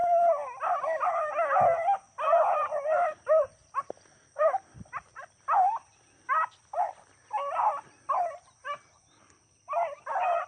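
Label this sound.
dog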